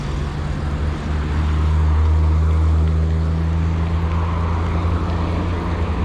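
Road traffic: a motor vehicle's engine running close by, a steady low hum that grows louder about one and a half seconds in.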